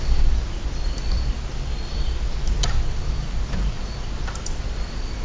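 Scattered single clicks of a computer mouse, a handful spread over a few seconds, over a faint background hum.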